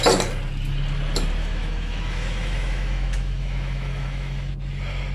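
Briggs & Stratton Intek 6.75 single-cylinder lawnmower engine, mounted on a go-kart frame, running steadily.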